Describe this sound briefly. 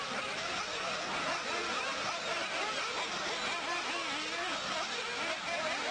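Several radio-controlled off-road racing buggies running round the track together, their small motors whining and revving up and down in pitch without a break.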